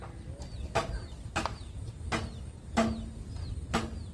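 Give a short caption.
A motorbike on the road approaching.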